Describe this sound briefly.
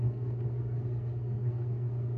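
A steady low machine hum with no change in pitch, like a running fan or appliance.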